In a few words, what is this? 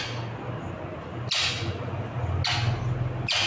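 parakeet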